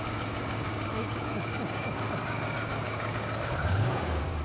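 1960 Chrysler 300F's 413 cubic inch wedge V8, with two four-barrel carburetors on a cross-ram intake, idling steadily, with a brief low swell about four seconds in.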